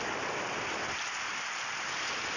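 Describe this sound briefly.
Heavy monsoon rain pouring down steadily on palm leaves, trees and tiled roofs, a dense even hiss.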